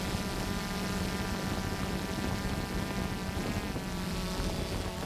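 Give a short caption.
Multirotor drone's electric motors and propellers buzzing steadily in flight.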